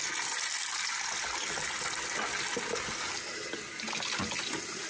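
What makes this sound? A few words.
faucet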